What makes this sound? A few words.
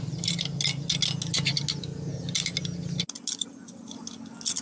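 hard drive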